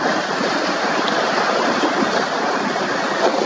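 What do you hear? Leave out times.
Speedboats with multiple outboards running past at speed: a steady rush of hull spray and churning wake water.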